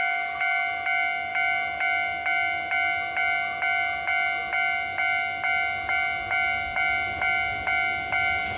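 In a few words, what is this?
crossing bell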